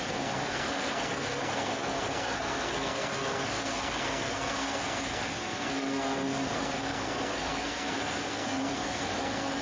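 Steady running machinery: a low hum with two pitched tones that swell and fade, under a broad, even hiss.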